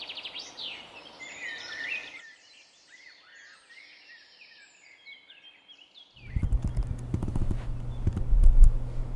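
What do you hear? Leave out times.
Birds chirping in rapid series of high calls.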